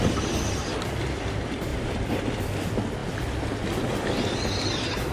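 Steady sea noise of waves and wind, with a constant low rumble underneath and a few faint clicks.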